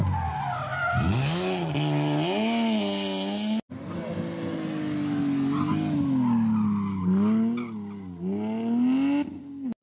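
Rally car engines revving hard as three cars accelerate past one after another, each note climbing and dropping at the gear changes. The last car is a BMW M3 E30 with a four-cylinder engine, and its note falls away near the end.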